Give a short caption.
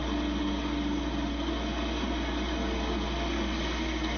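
Kawasaki police motorcycle engines running as the riders pull away and ride off down the street, the engine note rising and falling. Heard through a television's speaker, with a steady low hum underneath.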